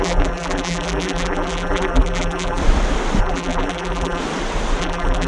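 Steady rush of a small creek running high over shallow riffles and rapids. A couple of brief low thumps stand out, about two and three seconds in.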